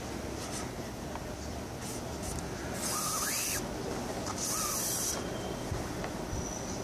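Nylon paracord pulled through a tight weave twice, each pull a short sliding sound lasting well under a second, with a faint squeak of cord on cord.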